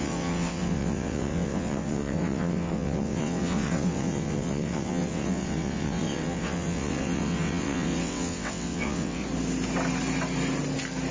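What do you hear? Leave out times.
Diesel engine and hydraulics of a SANY SY215C crawler excavator running steadily under load while it digs. The level stays steady, with scattered light crackles.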